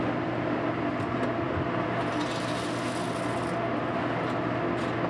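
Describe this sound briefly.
Steady whir of commercial kitchen ventilation with a constant hum.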